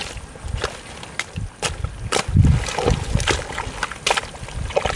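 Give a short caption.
Hands sloshing and squelching through shallow muddy water, with frequent sharp snaps and crackles as weed stems and roots are pulled up and broken.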